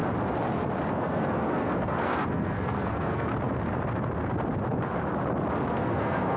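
Strong amihan (northeast monsoon) wind buffeting the microphone, a loud, steady low roar, with a short hiss about two seconds in.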